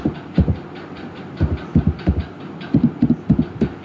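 Computer keyboard keystrokes: a password being typed in quick, uneven runs of key presses with short pauses between them.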